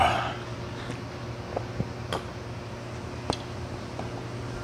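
A person taking a short, noisy sip from a small cup just after the start, then scattered sharp clicks and taps of eating at the table, over a faint steady hum.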